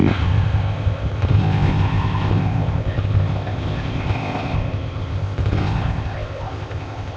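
Motorcycle engine running steadily at low revs as the bike rolls slowly along at walking pace.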